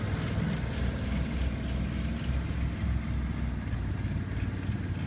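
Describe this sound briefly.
Outboard motor of a small flat-bottomed boat running steadily under way through floodwater, heard from aboard the boat.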